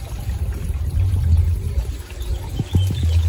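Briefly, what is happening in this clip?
Shallow stream water sloshing and trickling, under irregular low rumbling swells.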